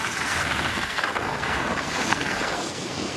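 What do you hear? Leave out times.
Wind rushing over the microphone of a skier moving downhill, mixed with the hiss of skis sliding on snow, in gusts that swell and ease.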